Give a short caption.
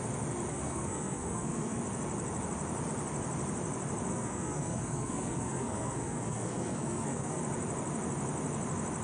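Steady outdoor city background noise: distant traffic hum.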